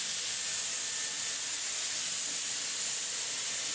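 Dyson Airwrap running with its long curling barrel attached: a loud, steady rush of air blowing out through the barrel.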